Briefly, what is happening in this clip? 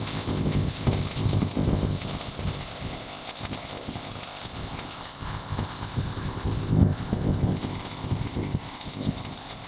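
Tractor diesel engine running steadily under load while its front-mounted reaper cuts standing wheat, engine and cutter noise mixed together.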